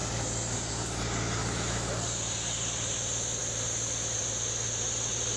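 Tractor engine running steadily as it drives a sawmill's circular saw bench, a continuous drone with a steady high whine over it.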